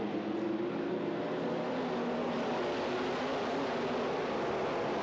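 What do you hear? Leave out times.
A field of IMCA Northern SportMod dirt-track race cars at racing speed, their V8 engines running at full throttle.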